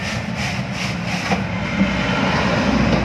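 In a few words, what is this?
freezer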